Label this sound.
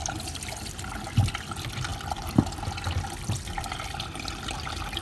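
water tap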